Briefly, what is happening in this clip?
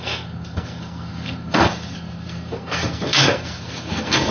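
Sticker sheets and box packaging being handled: scattered rustling with a few light knocks.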